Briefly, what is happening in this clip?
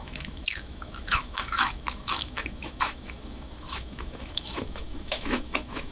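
Close-miked chewing and biting of a double chocolate chip brownie.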